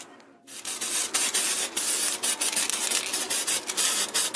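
Orange spray paint hissing steadily onto a small plastic model-car part. It pauses briefly just after the start, then hisses on.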